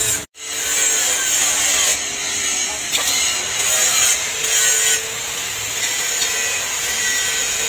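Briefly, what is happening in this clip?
Charcoal forge fire burning hard under forced air: a steady rushing hiss with a steady hum from the blower and some crackling.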